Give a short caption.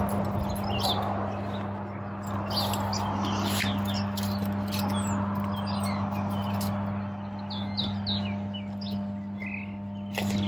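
Small birds chirping sporadically in short, high calls over a faint steady low hum.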